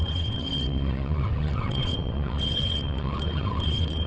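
Steady rumble of road traffic passing on a busy avenue, with a thin high whine that breaks off and returns several times.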